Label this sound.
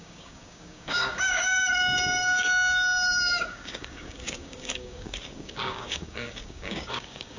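rooster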